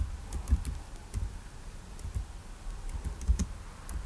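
Typing on a computer keyboard: a run of irregularly spaced key clicks as a few words are typed.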